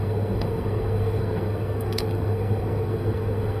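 Steady low electrical-type hum with a fainter higher steady tone, the background noise under the commentary, with a couple of faint short clicks about two seconds in.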